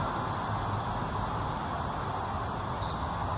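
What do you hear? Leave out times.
Outdoor park ambience: a steady low background rumble with a continuous high-pitched insect drone above it.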